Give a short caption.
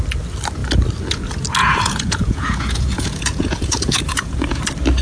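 Someone biting and chewing crunchy fruit close to the microphone.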